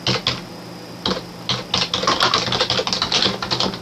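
Typing on a computer keyboard: a run of quick, irregular key clicks, a few at first, then a short pause and a denser burst of keystrokes through the rest.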